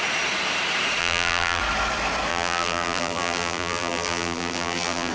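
Boeing 777 jet airliner climbing out after takeoff: a steady rush of jet engine noise, with a heavier low rumble from about one to three seconds in.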